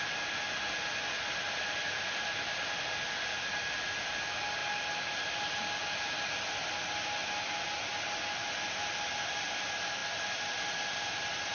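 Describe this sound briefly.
Two electric blowers running steadily, forcing air into an inflatable rescue air cushion: a constant rush of air with a steady whine on top.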